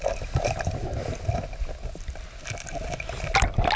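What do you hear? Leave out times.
Muffled underwater sound of a swimmer diving under, heard through a submerged camera: a steady hum with faint clicks and a low rumble.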